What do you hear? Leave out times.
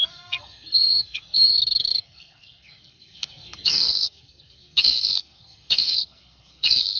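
White-rumped shama (murai batu) singing: varied phrases of clear whistles, quick trills and sweeping notes.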